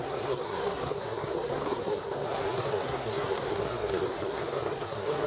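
Hovercraft engine and propeller running steadily, a loud, even drone with a strong hum.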